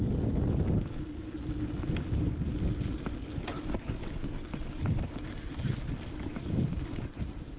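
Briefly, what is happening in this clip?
Mountain bike riding along a dirt trail: a steady rumble of the tyres rolling over dirt and stones, with small rattles and clicks from the bike.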